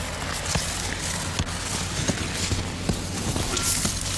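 Hammer striking a rock face: sharp single knocks at irregular intervals of about a second, with fainter taps between them.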